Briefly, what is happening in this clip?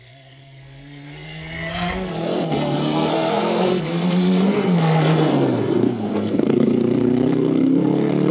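Rally cars' engines revving hard at racing speed, the pitch climbing and dropping again and again with gear changes and lifts off the throttle.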